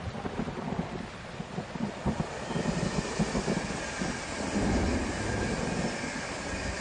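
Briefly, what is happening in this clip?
Passenger train passing at speed on track.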